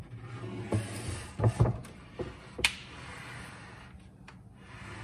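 A pull-out drawer being slid into a kitchen cabinet: scraping with several sharp knocks over the first few seconds as it goes in, a tight fit, then quieter.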